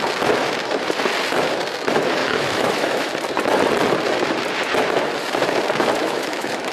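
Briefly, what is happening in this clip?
Many fireworks going off at once: a dense, continuous barrage of bangs and crackling from rockets and firecrackers.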